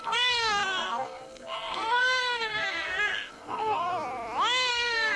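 A baby crying: three wailing cries, each rising and then falling in pitch, the middle one the longest.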